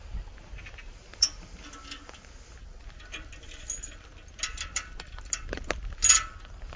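Raindrops tapping on an umbrella overhead in a few irregular light ticks, the loudest about six seconds in, over a low rumble.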